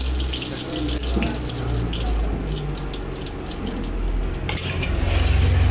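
An egg frying in hot oil in an iron wok, sizzling and bubbling steadily over a low rumble. A metal spatula touches the wok once about four and a half seconds in.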